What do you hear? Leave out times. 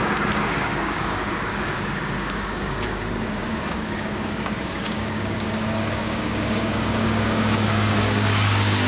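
Food sizzling on a hot iron griddle, with a low hum of traffic that swells and fades and a few brief clinks.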